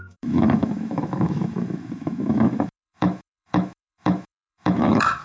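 A dense rumbling noise lasting about two and a half seconds, then four short knocks about half a second apart, and a last, slightly longer knock-like burst that rises in pitch.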